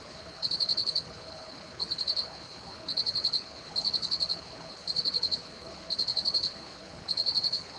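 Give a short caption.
An insect calling in a steady rhythm.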